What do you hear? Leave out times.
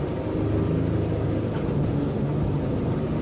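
Small car's engine running at low speed while the car wades through deep floodwater, heard from inside the cabin as a steady low drone.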